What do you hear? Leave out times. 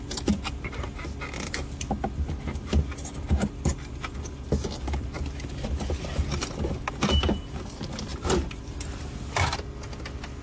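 A plastic pry tool working a Cadillac CTS-V's dashboard trim strip loose: scattered clicks, snaps and light plastic knocks.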